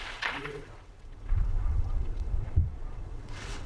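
The echo of a high-powered sniper rifle shot rolling away, with a sharp click about half a second in. A low rumble follows, with a single dull thump near three seconds in.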